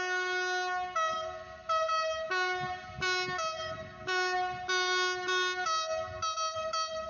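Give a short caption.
SNCF CC72000 diesel locomotive's horn sounded over and over in about a dozen loud blasts, switching between a low and a high note.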